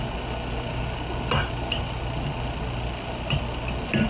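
A few faint clicks of a thin metal tool being wiggled in under the glass lid and rubber seal of a sealed canning jar: one sharper click about one and a half seconds in and a fainter one near the end, over quiet room hum.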